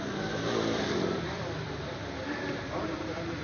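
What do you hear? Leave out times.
Indistinct voices with road traffic going by.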